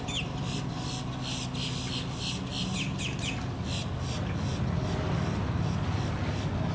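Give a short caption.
Boat-tailed grackle calling.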